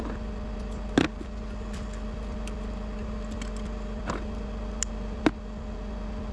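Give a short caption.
Bucket truck engine idling with a steady hum, while scattered sharp clicks and snaps come from handling fiber cable, buffer tubes and hand tools.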